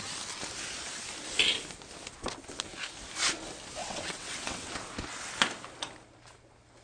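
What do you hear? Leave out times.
Rustling and crinkling of a camouflage pop-up hunting ground blind's fabric as it is pushed and folded down, with a few sharper snaps and knocks along the way.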